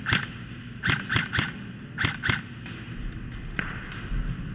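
Airsoft rifle firing single shots in quick groups of two and three, then one more shot near the end, each a sharp short crack.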